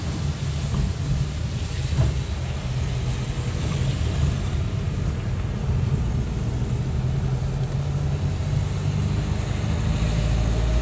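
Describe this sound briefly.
Engine drone and road noise from inside a moving vehicle, steady throughout.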